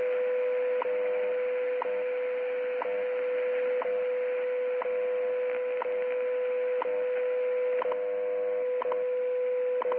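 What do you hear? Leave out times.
WWV time signal received on a shortwave radio's speaker over steady static hiss.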